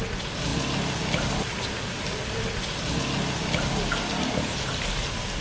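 Chopped onion and sliced bell peppers sizzling in hot oil in a frying pan, with small pops scattered throughout.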